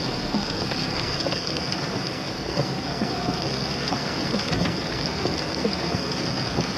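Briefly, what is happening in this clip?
Heavy rain falling on a car, heard from inside the moving car: a steady hiss of water with many small drop ticks, over the low rumble of the engine and tyres on the wet road.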